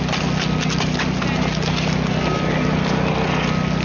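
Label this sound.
footsteps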